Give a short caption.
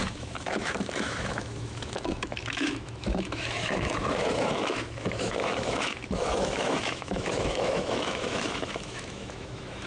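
Chunky perlite potting mix crunching and rustling as it is scooped and handled by hand, again and again with short gaps.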